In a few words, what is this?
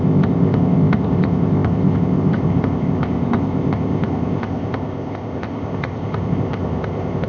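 truck engine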